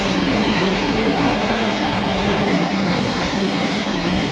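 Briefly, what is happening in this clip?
Road traffic on a town street: a steady wash of engine and tyre noise from passing motorbikes and other vehicles.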